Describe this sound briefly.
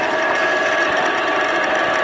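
Wood lathe running steadily, a constant hum of several steady tones, as micro mesh pads are worked over the spinning pen blank to smooth its superglue finish.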